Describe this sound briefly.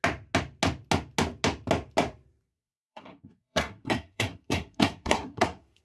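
Claw hammer driving nails into wooden planks.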